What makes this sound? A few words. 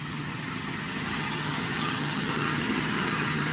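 tracked carrier engine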